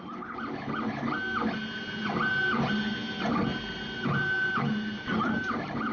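3D printer stepper motors whining through a run of quick moves: each whine ramps up in pitch, holds a steady tone for about half a second, then drops back, again and again. The sound fades in at the start and fades out near the end.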